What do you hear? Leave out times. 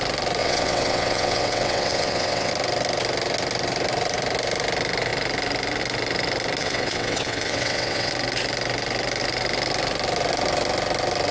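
Antique Ford's flathead V8 engine idling steadily.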